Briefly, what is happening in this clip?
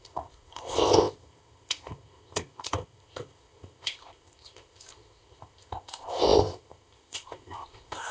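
Eating thukpa noodle soup from a steel bowl with a steel spoon: chewing, three loud slurps, and many small clicks of the spoon against the bowl.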